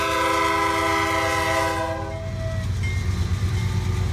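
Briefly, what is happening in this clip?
Air horn of a CSX GE Dash 8 diesel locomotive sounding the grade-crossing signal.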